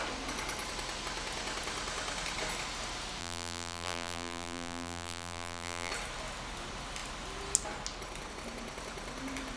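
SA105 diesel railbus approaching the platform slowly, its engine running steadily, with a single sharp click about three-quarters of the way through.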